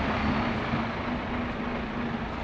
Donegall Pl, Belfast, UK - Queens Arcade
Recording in a common space of shoppers, local buses driving in peak times of traffic, fewer people in the area, and space becomes much quieter. Beginning of Lockdown 2 in Belfast.
16 October 2020, ~18:00